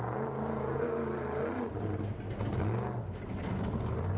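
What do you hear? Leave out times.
Off-road Trophy Truck race engines revving hard as the trucks pass one after another. The engine pitch climbs and drops again and again with throttle and gear changes.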